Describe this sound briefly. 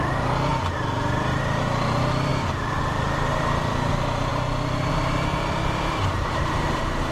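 Honda CBR500R parallel-twin engine under way.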